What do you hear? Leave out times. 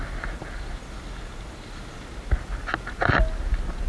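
A cross-country mountain bike passes close by on a dirt forest track: a few sharp knocks and clatters.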